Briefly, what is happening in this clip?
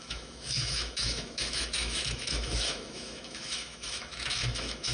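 Scissors snipping through black construction paper: a long run of irregular, sharp snips, with the paper rustling as it is turned.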